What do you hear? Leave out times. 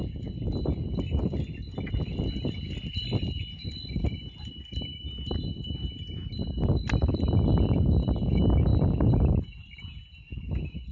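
Small bells on a pair of working bullocks jingling steadily as the animals walk pulling a seed drill.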